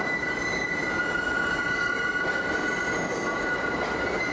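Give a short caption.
New York City subway train's steel wheels squealing as it takes a curve, over a steady rumble of wheels on rail.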